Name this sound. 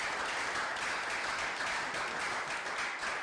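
applause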